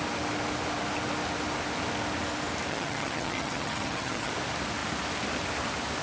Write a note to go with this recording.
static hum of the pump distributing water for the fountains around the pond then moving a bit to catch the burst of artificial waterfall.